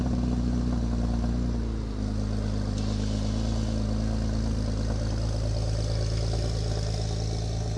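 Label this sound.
car exhaust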